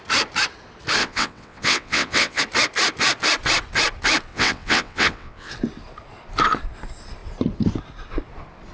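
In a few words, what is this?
cordless drill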